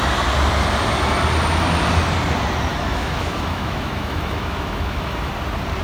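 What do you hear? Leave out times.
Road traffic noise.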